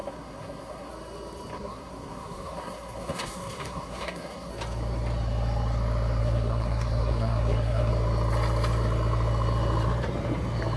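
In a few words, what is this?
backhoe loader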